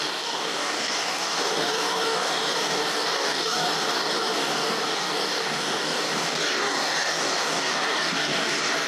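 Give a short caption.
Propane hand torch burning with a steady hiss as it heats an aluminium AC condenser fin for soldering.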